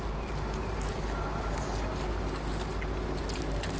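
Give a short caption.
Scattered crisp crackles and rustles of a bunch of fresh coriander being picked up and handled, over a steady low background rumble.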